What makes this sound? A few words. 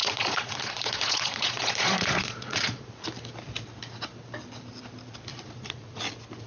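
plastic wrapper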